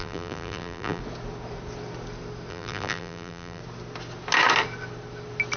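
Small hard parts clattering as they are handled on a workbench: a few faint ticks, then a brief, louder clatter about four and a half seconds in.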